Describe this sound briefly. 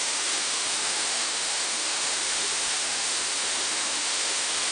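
Waterfall rushing steadily as water gushes down rocky cascades, an even roar of water with no break.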